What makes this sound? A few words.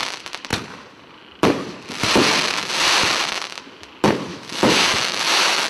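fireworks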